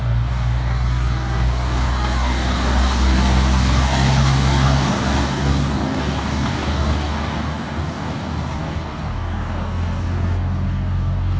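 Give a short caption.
Heavy diesel trucks (semi-trailer and road-train prime movers) driving slowly past, engines pulling steadily, with tyre and road noise.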